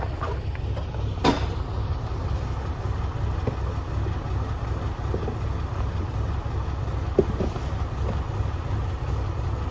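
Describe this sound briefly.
Rear-loader garbage truck's diesel engine idling with a steady low rumble. Several sharp knocks and clatters come over it as trash is loaded.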